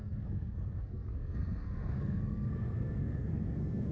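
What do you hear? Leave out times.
Suzuki GSX-S 1000's inline-four engine running at road speed under heavy wind rush on the camera microphone.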